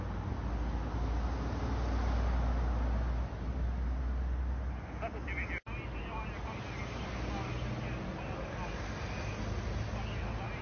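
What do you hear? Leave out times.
Steady low rumble of vehicle engines and motorway traffic, with indistinct voices in the background.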